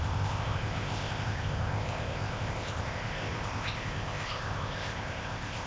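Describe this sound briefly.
Diesel engine of a loaded Thaco Forland truck running steadily as it crawls along a forest dirt track.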